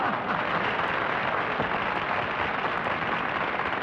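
Studio audience and panel applauding steadily, a dense even clatter of many hands clapping.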